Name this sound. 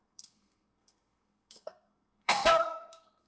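retching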